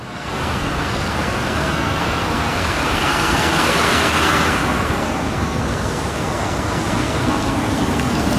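Box truck driving along a city street: engine and tyre noise that swells in about half a second in and is loudest near the middle, over steady traffic noise.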